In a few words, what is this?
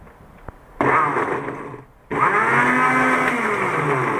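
mixer grinder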